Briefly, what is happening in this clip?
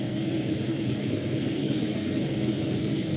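Steady hum and hiss of a space station module's ventilation fans and equipment, with a constant low tone; the cloth being wrung makes no sound of its own.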